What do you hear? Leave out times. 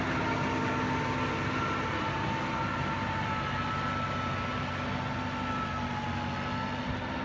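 An engine running steadily, its pitch wavering slightly.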